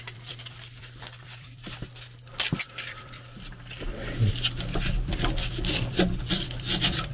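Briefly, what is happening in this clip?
Copper suction line being scrubbed by hand to clean its surface before mounting the new temperature sensor.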